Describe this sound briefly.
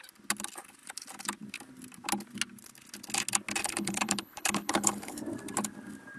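Irregular small metallic clicks, taps and rattles of metal parts being handled and fitted by hand onto a circular saw as a beam cutter attachment is mounted.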